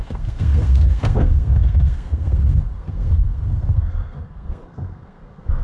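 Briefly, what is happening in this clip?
Knocks and thumps of a person climbing about inside the rear of a VW Vanagon and handling the panels by its sliding door, over a low rumble that comes and goes.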